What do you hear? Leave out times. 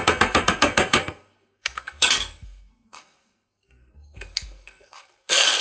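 A whisk beating eggs and butter, clattering against the bowl in fast, regular strokes in two bursts.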